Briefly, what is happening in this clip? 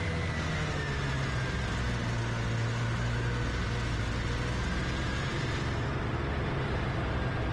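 1979 Scorpion Whip snowmobile's Cuyuna 440 two-stroke engine running at a steady idle.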